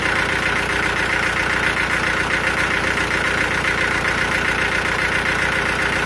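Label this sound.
sawmill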